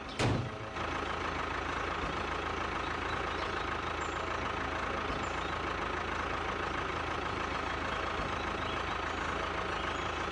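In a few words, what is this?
tractor engine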